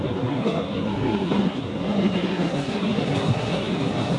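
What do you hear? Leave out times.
Seoul Subway Line 4 electric commuter train running on the track: steady wheel-and-rail noise with clickety-clack over the rail joints.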